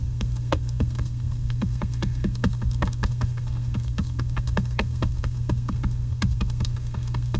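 A small dye ink cube tapped rapidly against a photopolymer stamp to ink it: light clicking taps, about five or six a second, over a low steady hum.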